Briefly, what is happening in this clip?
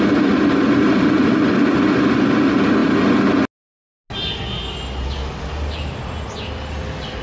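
Airliner cabin noise in flight: a loud, steady drone of jet engines and airflow with a strong low hum.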